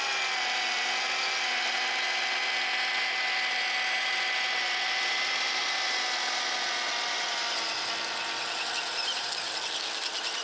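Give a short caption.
Electric drive motors and gearing of a 3D-printed radio-controlled tracked snowblower (Spyker Kat) whining as its auger throws snow, the pitch wavering and dipping with load.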